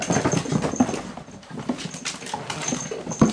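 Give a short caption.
Seven-week-old Doberman puppies play-fighting: dog play-growls and small vocal noises.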